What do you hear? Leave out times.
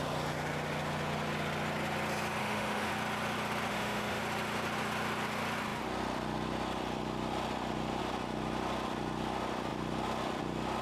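PowerMax XP8500E portable generator's engine pull-started on its recoil cord, with the electric start unused because its battery is dead.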